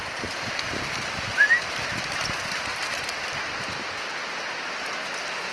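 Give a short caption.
Steady hiss of surf washing onto a flat sandy beach.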